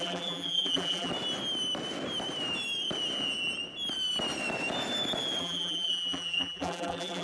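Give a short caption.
Screaming Spiders 100-shot 1.3G finale cake firing in rapid succession: a dense run of shots and bursts with crackle.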